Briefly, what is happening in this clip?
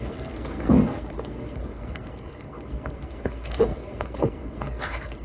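Small dog licking a person's ear close to the microphone: irregular wet licking and smacking clicks.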